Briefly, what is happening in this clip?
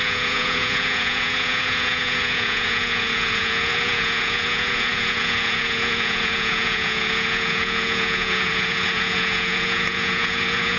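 Snowmobile engine running at a steady cruising speed under a steady hiss.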